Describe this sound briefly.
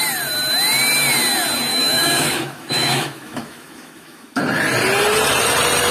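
Cordless drill driving screws in short bursts, its pitch rising and falling with trigger speed.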